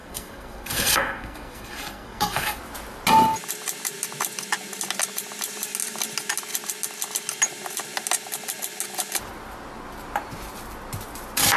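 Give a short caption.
Chef's knife cutting onions on a wooden cutting board.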